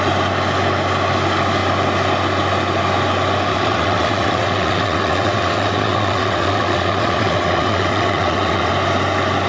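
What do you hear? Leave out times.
Truck-mounted borewell drilling rig running steadily under load, its engine and air compressor driving the drill while compressed air blows water and spray up out of the borehole around the drill pipe.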